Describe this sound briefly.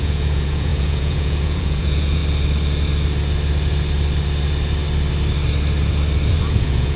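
Cessna 172SP Skyhawk's four-cylinder Lycoming engine and propeller running steadily in flight, heard as a constant drone inside the cabin.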